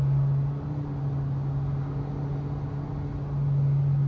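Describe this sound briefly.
2023 Toyota Vios's four-cylinder engine running under load with road noise, a steady low drone.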